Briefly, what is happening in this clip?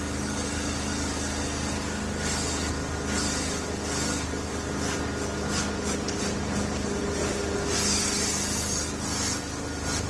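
Carpet-cleaning extraction machine running steadily, a constant low hum under a high suction hiss through the hose.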